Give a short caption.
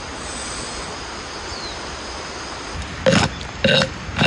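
Hand saw cutting through a wooden branch.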